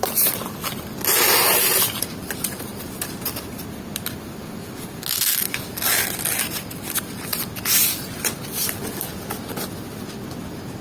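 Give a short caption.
Dried ental (lontar palm) leaf being cut and split into strips with a small metal blade, with rustling of the stiff leaf as it is handled. The sound comes as scattered short slicing and rustling strokes.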